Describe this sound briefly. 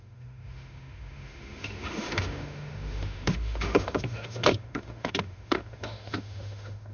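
Irregular clicks, knocks and scrapes of plastic being handled: a cabin air filter slid into its housing behind the glove box, and the housing cover clipped back on.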